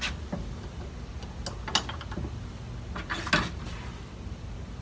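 A few scattered metal clicks and clunks as a part is set and clamped in a steel bench vise and gear is handled, the loudest knock about three and a half seconds in.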